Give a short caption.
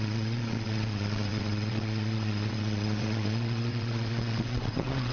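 Vehicle engine running steadily at an even pitch.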